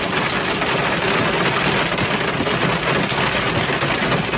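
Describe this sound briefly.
Heavy rain drumming steadily on a car's windscreen and body, heard from inside the car.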